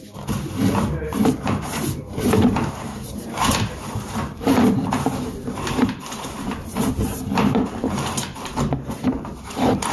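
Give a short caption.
Sewer inspection camera's push cable being fed down a drain line: irregular knocking and clicking as the cable and camera head are pushed and handled.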